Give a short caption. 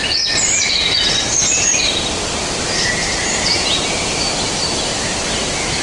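Small birds chirping and singing in quick, overlapping trills.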